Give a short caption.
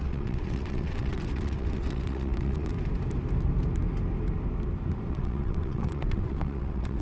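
Steady low rumble of a car's engine and tyres on the road, heard from inside the moving car's cabin.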